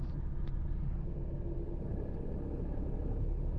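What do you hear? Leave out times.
A truck engine running steadily with a low rumble, heard from inside the cab while the truck is maneuvered at a loading dock.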